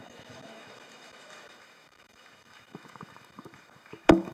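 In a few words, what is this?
room ambience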